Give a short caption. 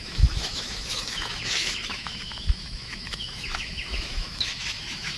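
Dry eucalyptus leaves crackling and rustling as a gloved hand and knife dig through the leaf litter to pick mushrooms, over a steady high-pitched hum.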